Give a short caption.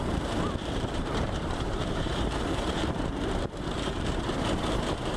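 Go-kart engine running steadily as the kart drives along a dirt track.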